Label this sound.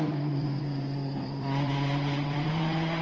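rally car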